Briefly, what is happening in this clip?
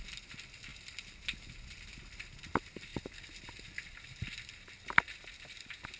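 Underwater ambience picked up through a camera housing.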